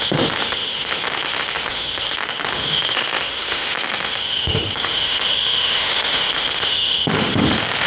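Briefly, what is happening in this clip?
Fireworks going off continuously.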